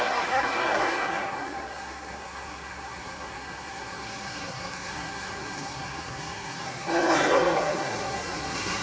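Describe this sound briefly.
Freight locomotive air horn, a chord of several tones, sounding four blasts in the long, long, short, long pattern of the standard grade-crossing signal.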